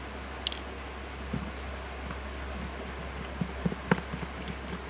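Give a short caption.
Scattered light clicks and taps of fingers and a tool handling the parts of an opened smartphone (battery, flex cable and plastic frame).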